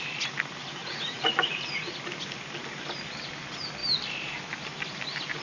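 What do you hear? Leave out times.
Wild birds chirping and calling in short, scattered notes over a faint outdoor background. A few sharp clicks stand out.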